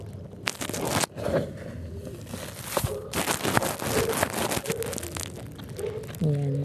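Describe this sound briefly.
Chunks of dry coconut husk and potting mix crackling and rustling as they are handled and pressed around the plant's stems in a plastic pot, a string of irregular crackles.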